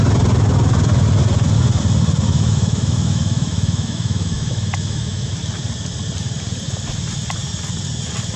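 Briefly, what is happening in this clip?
A motor vehicle passes on a road.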